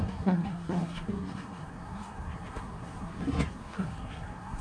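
A few faint knocks and clicks over a low, steady hum.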